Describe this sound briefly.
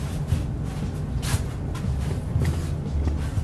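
Footsteps and the shuffle and scrape of the camera being handled while walking, with irregular clicks and scuffs.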